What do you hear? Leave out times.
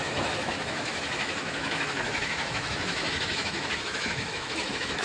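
Steam train passing beneath.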